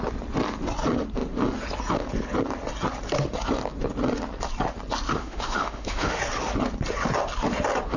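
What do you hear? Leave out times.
Chewing and biting crunchy refrozen freezer frost: dense crackling crunches one after another, louder in spells.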